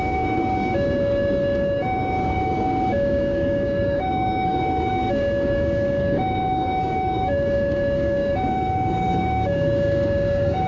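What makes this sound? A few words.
crossing alarm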